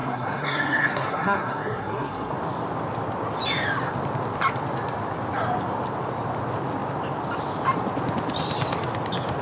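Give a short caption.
A flock of Chilean flamingos honking and calling, with many short goose-like calls overlapping.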